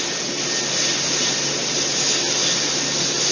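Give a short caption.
CNC laser cutter cutting a sheet-metal grill, its cutting head giving a steady high hiss over a faint low hum. The hiss grows slowly louder.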